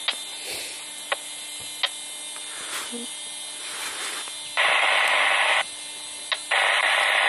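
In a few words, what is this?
radio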